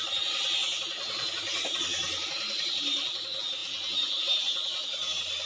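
Steady high-pitched buzzing that wavers slightly in pitch, with no break.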